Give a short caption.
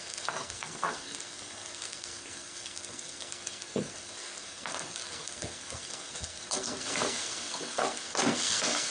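Chunks of chicken sizzling in a frying pan, a steady hiss broken by scattered clicks and knocks.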